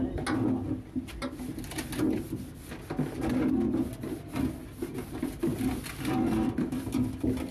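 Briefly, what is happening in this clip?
A large plastic tub, the goats' water trough, being scrubbed by hand with detergent.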